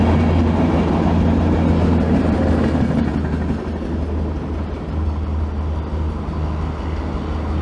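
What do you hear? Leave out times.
A Humsafar Express rake of passenger coaches running past at speed: a steady rumble of wheels on rail with rhythmic clatter over the rail joints.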